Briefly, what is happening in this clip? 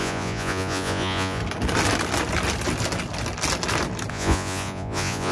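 Plastic poly mailer bag crinkling and rustling continuously, with irregular crackles, as it is tugged and twisted by hand in an attempt to pull it open.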